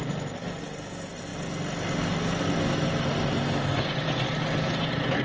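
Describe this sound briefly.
Bench drill press running, its bit cutting through a thin sheet-metal bracket into the wooden board beneath.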